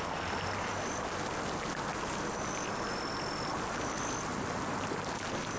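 Steady outdoor ambience: a soft, even water-like hiss with faint high thin peeps recurring every second or so and a few small clicks.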